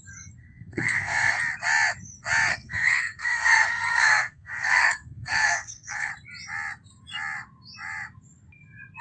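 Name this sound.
bird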